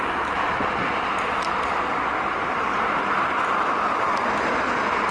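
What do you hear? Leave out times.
Loaded Scania trucks passing on a highway: a steady rush of tyre and diesel engine noise.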